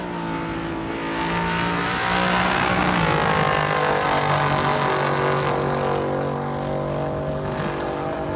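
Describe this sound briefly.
Street-legal drag cars accelerating hard down a quarter-mile drag strip.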